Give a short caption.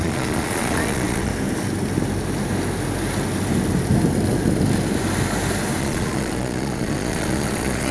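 A ferry's engine running steadily underway, a low, even drone mixed with the rush of water along the hull and wind buffeting the microphone.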